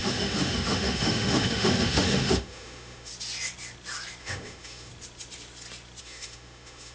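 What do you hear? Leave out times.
Dried herbs and spices being ground in a stone mortar and pestle.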